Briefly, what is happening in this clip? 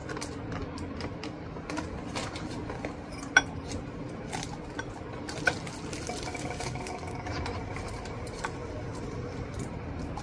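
Glass lid of a cut-glass candy dish clinking as it is lifted off.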